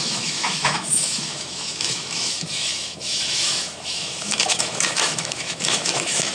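Papers rustling and being handled close to a table microphone, followed from about four and a half seconds in by a run of sharp clicks and knocks, the loudest about halfway through that run.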